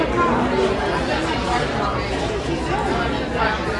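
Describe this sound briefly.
Steady chatter of many diners talking at once in a crowded restaurant dining room, with overlapping conversations and no single voice standing out.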